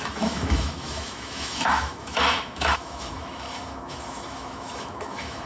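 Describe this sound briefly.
A kitchen knife knocking on a wooden chopping board: a few light knocks.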